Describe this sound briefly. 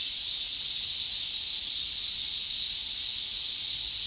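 Cicadas droning in chorus: a continuous high-pitched buzzing hiss that holds steady without pauses.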